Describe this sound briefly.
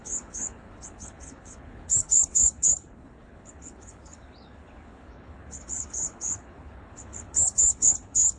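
Varied tit nestling calling: very high-pitched chirps in quick runs of three to six notes.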